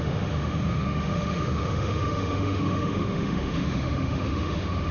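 CSX intermodal and autorack freight train passing close by: a loud, steady rumble of wheels on rail, with a thin, steady high-pitched whine over it.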